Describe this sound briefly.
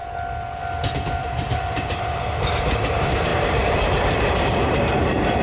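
Steam-hauled train behind a C12 tank locomotive approaching: a low rumble builds.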